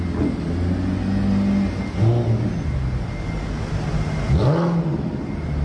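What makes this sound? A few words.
car engine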